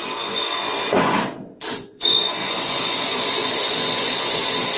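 Cordless DeWalt drill boring through a wooden workbench top. It runs for about a second and a half, stops, gives a short burst, then runs steadily for about four seconds before stopping.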